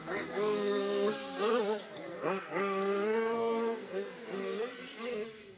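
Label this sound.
RC car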